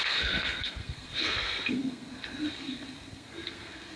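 A few faint clicks and handling noises in the first second, then near quiet.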